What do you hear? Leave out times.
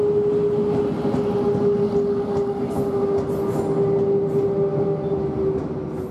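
GBRf Class 73 locomotive hauling the Network Rail test train past at close range.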